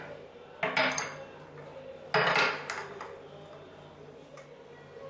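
Glass storage jars with glass lids knocking and clinking as they are set down and moved on the shelf: a few sharp knocks, two of them close together about two and a half seconds in.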